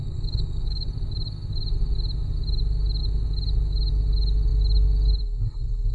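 Low, steady rumble of a vehicle on the move, with an insect chirping high-pitched in an even rhythm, a little over two chirps a second.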